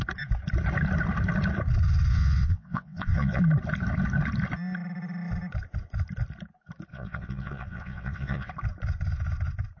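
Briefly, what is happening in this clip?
Muffled underwater sound from a camera in a waterproof housing: low rumbling water movement and handling noise that comes and goes as a diver digs in the sand and silt of the lake bottom.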